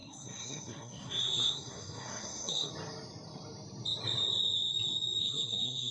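Passenger train running slowly, heard from a carriage window: a steady low rumble, with high steady tones over it that get much louder about three and a half seconds in.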